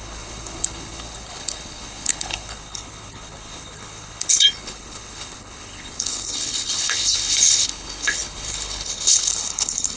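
Mustard oil heating in a metal wok, crackling and sizzling faintly, with the sizzle growing louder in the second half. There are scattered sharp clicks and one loud clatter about four seconds in.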